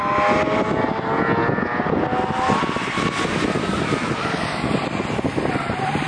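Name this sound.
race car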